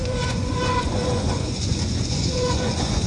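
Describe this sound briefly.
Wind rushing over the microphone and tyre rumble as the DUOTTS C29 electric mountain bike rides along a dirt forest track. Short, faint whining tones come and go throughout.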